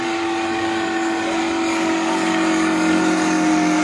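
Engine of a radio-controlled Stearman biplane running steadily as the model flies past overhead: a buzzing drone that grows louder and drops slightly in pitch toward the end.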